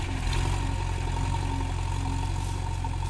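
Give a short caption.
Diesel engines of an Eicher 551 farm tractor and a JCB backhoe loader running steadily, the loader working its arm.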